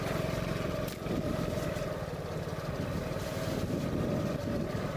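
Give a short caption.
Motorbike engine running steadily while riding, a constant low rumble with a steady whine above it.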